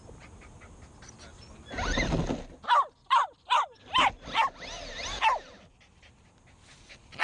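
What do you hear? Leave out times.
A dog barking: a quick run of six barks, each falling in pitch.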